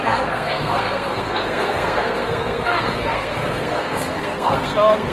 Aarau, Maienzug, Rathausgasse, Schweiz - Maienzug 2
Continuation of the Maienzugs. Due to noise there are three cuts in this recording. You hear first applause for the brassband of Maienzug 1 and their version of Michael Jackson's Thriller, other brass bands (one quote Smoke on the Water), and again the Burschenschafter with their strange rituals of singing and stamping.
Aarau, Switzerland, 1 July 2016